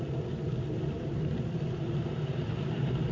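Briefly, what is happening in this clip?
Model trains running on three-rail O-gauge track: a steady rumble of the locomotive motors and wheels on the rails, swelling louder several times as trains pass close.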